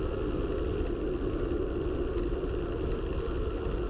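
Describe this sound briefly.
Mountain bike descending fast on asphalt: steady wind rush on the microphone with a tyre hum, and a few sharp clicks and knocks from the bike scattered through.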